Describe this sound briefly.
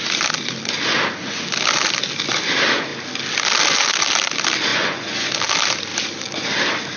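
Dry, gritty sand pieces crumbled between the fingers and poured in handfuls into a clay pot.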